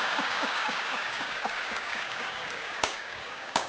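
A live audience laughing and applauding after a stand-up comedy punchline, the applause slowly fading, with a man laughing in short repeated bursts over it. Two sharp clicks sound about three seconds in and just before the end.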